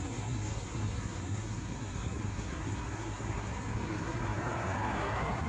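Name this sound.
car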